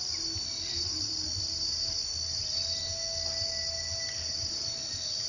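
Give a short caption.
Steady high-pitched chorus of insects, crickets or cicadas, running without a break.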